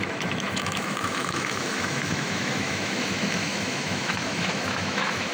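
Mint Sprite soda poured from a bottle into a glass of lemon juice, sugar and salt, fizzing as it foams up: a steady hiss with many tiny pops and crackles.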